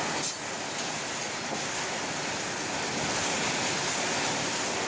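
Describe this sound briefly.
Covered goods wagons of a long freight train rolling past at speed, close by: a loud, steady noise of steel wheels running on the rails.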